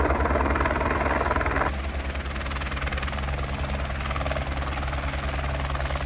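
Helicopter flying low overhead, its rotor giving a fast, steady chop over the engine. About two seconds in the sound drops and thins to a quieter, steady running.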